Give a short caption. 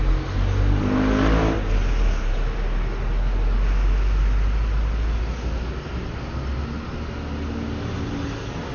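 Street traffic.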